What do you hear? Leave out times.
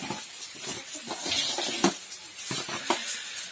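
Stirring in a large metal cooking pot of boiling rice, with irregular clinks, knocks and scrapes against the pot.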